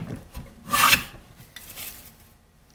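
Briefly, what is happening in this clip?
Japanese ryoba pull saw cutting a hardwood board clamped in a bench vise.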